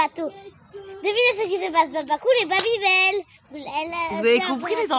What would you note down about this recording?
children sharing jokes and funny stories in the yard of the school during summer holydays